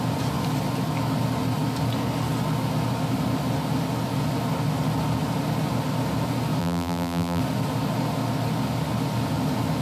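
Steady low background hum with no distinct sounds in it.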